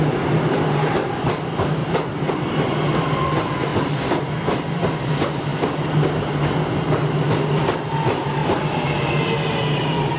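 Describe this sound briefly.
Passenger multiple-unit train pulling out past the platform.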